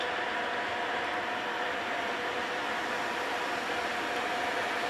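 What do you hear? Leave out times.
Siemens Vectron electric locomotive drawing a passenger train slowly into a station: steady rolling noise with a steady whine, growing gradually louder as it nears.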